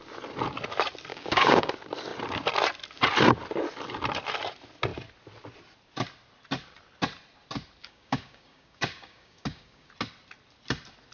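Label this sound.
wood chopping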